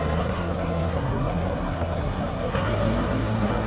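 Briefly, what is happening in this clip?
ISEKI T625H 62 HP four-wheel-drive tractor's diesel engine running as the tractor is driven.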